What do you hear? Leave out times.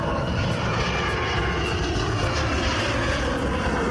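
Twin-engine jet airliner passing low overhead with its landing gear down on approach. Loud jet engine noise and rushing air, with whining tones sliding down in pitch as it goes over.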